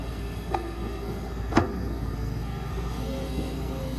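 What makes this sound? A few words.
reversing alarm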